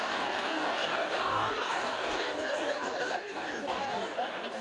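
Studio audience laughing, with the crowd noise dying down near the end.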